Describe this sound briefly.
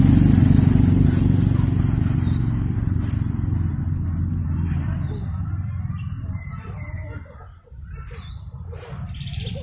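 An engine passing by.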